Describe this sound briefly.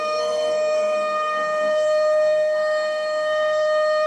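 American Signal RM-130 rotating mechanical siren sounding a steady single-pitch tone at full speed.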